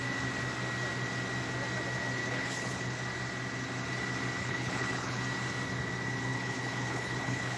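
Steady loud engine noise with a constant high-pitched whine over a low hum, unbroken throughout.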